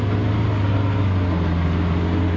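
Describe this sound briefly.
Lamborghini Aventador LP700-4's V12 engine idling steadily, with three short blips in revs spread through.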